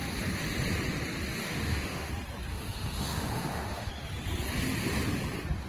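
Small waves washing onto a sandy shore, the wash swelling and fading every couple of seconds, with wind buffeting the microphone in a low rumble.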